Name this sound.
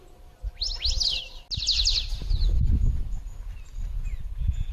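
bird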